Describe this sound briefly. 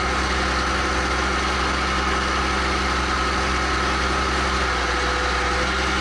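Case IH Magnum 310 tractor's six-cylinder diesel engine idling steadily, heard close to its vertical exhaust stack.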